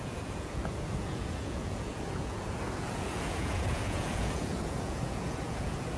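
Johnston Creek rushing through the canyon: a steady, even hiss of running water, swelling slightly about three and a half seconds in.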